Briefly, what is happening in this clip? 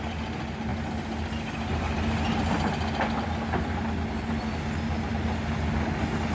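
Mobile impact stone crusher and a diesel excavator running together with a steady, heavy drone.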